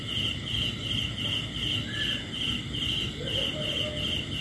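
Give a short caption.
Cricket chirping steadily.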